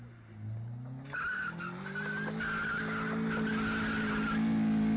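Hyundai Tucson SUV doing a burnout on dirt: the engine is revved up about a second in and held high, and the spinning tyres squeal for about three seconds. It is a deliberate wheelspin to heat the tyres, a tyre warm-up.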